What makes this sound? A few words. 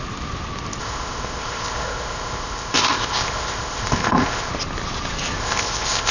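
paint roller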